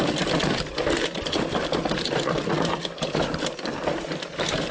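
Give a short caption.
Mountain bike ridden over rocky singletrack: a steady clatter of tyres on rock and dirt, with many small knocks and rattles from the bike.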